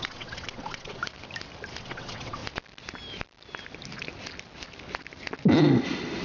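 A goat lapping water from a barrel with its tongue: many small wet slurps and splashes. About five and a half seconds in, a short loud goat bleat.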